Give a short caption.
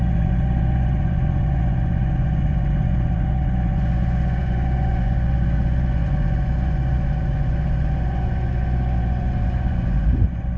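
Kubota L3010 compact tractor's diesel engine running steadily under load as it drags a box blade across the field.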